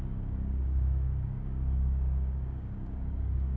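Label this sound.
car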